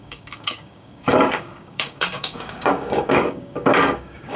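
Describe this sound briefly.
Crimping pliers clicking and clacking as they close on a small wire terminal, with tools knocking on the workbench as they are put down.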